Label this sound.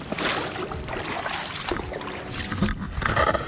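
footsteps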